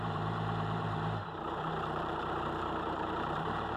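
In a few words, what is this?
diesel engine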